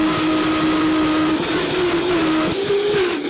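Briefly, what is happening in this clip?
High-speed blender grinding almonds and coconut oil into almond butter, with a tamper pressed down through the lid. The motor runs loud, its pitch sagging under the thick paste and wavering as it works.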